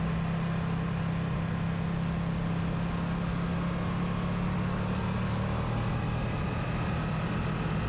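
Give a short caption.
Ducati Streetfighter V2's 955 cc L-twin engine running steadily while the motorcycle is ridden, holding nearly constant revs with only slight changes in pitch, over a constant rushing noise.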